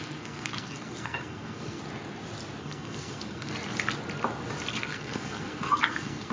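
A hand mixing raw chicken lollipop pieces through a thick, wet spice marinade in a bowl: faint, scattered wet squelches and small clicks, a few sharper ones near the end.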